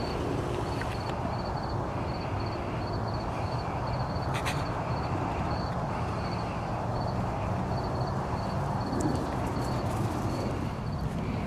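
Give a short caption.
Outdoor ambience: a steady low rumble of distant road traffic.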